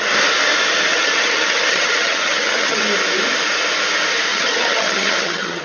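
Hand-held hair dryer switched on abruptly and blowing steadily with a loud rushing hiss, then switched off near the end and winding down.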